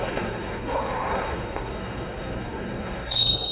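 A referee's whistle blown once, a short shrill trilling blast near the end, over faint voices echoing in a gym.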